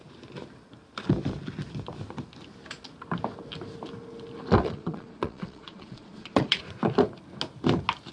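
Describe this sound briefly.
Irregular knocks, clunks and scrapes of a slideout motor being worked out of its aluminium housing by hand, with sharp clicks of metal and plastic parts knocking together.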